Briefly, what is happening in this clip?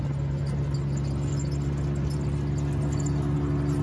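ATV engine and drivetrain running at a steady cruising speed.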